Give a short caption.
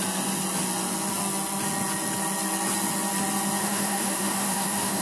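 DJI Mavic 2 Zoom quadcopter hovering, its propellers giving a steady buzzing whine.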